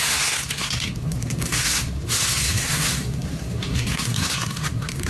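Plastic packaging crinkling and rustling as a small clear bag of parts is handled and pulled from a black plastic mailer bag, densest in the first half second and then in shorter crinkles. A steady low hum runs underneath.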